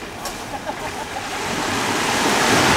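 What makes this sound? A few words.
waves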